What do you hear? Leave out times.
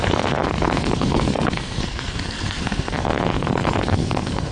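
Skis sliding and scraping over packed snow on a downhill run, with wind buffeting the microphone. The noise rises and falls in loudness.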